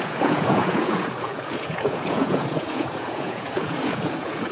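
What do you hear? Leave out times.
Water sloshing and splashing around an elephant wading through a pond, with wind noise on the microphone.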